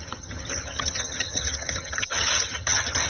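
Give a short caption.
Dry leaves, twigs and undergrowth rustling and crackling as they are pushed aside, with scattered sharp snaps and clicks at irregular moments.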